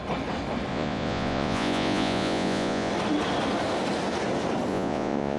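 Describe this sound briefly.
Irish Rail 201 class diesel locomotive passing at speed with a train of InterCity coaches.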